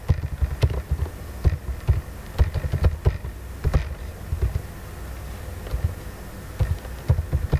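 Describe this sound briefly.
Computer keyboard typing: irregular key clicks in quick runs with short pauses, over a steady low hum.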